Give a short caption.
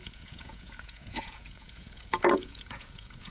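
Green beans, onion and bell peppers sizzling in olive oil in a frying pan over an open fire.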